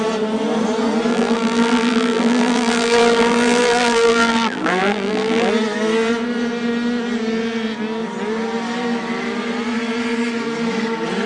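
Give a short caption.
Several 49cc two-stroke dirt bike engines revving hard as they race past, their pitch sweeping up and down as the riders accelerate and shift. A steady high engine note runs underneath.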